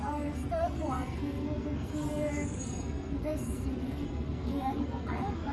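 A young girl speaking in Russian over a steady low background rumble.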